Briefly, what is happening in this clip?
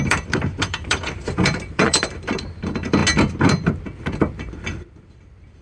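Allen key turning a bolt into the metal rail track of a truck-bed rack.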